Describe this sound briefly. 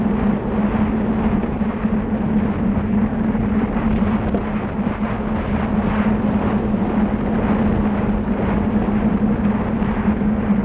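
Wind rushing over the microphone of a camera on a road bike ridden at speed, over a steady low hum.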